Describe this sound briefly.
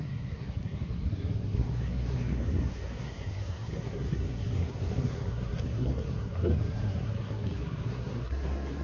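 A vehicle running with a steady low rumble and faint rushing noise.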